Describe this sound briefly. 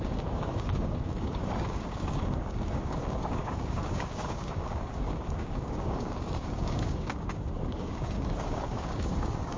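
Mountain bike descending a rough dirt and rocky trail, heard from a helmet-mounted camera: a steady rush of tyres over dirt and stones, with frequent clicks and knocks as the bike rattles over bumps, under wind buffeting the microphone.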